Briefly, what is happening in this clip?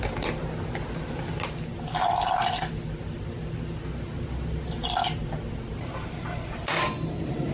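Water poured into a stainless steel saucepan of granulated sugar, two short splashy pours, with a few faint ticks.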